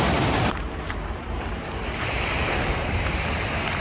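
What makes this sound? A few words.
wind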